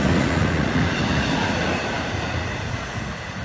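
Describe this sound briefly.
Freight train cars rolling past, a steady rumble and rattle of steel wheels on rail, with a few brief high-pitched squeals.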